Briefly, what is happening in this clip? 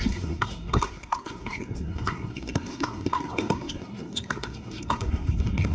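Pickleball rally: paddles hitting a plastic pickleball back and forth, a fast, irregular run of sharp pops.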